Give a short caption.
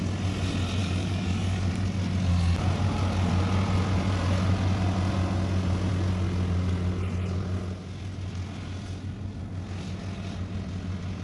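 Kubota combine harvester running steadily as it cuts ripe rice, its diesel engine giving a constant low hum over a rushing mechanical noise.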